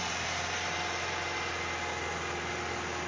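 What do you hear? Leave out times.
Massey Ferguson 375 tractor's diesel engine running steadily under heavy load, pulling an overloaded trolley of sugarcane, with its low note shifting a couple of times.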